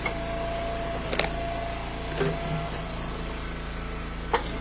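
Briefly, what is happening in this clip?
Gas-engine hydraulic log splitter running steadily.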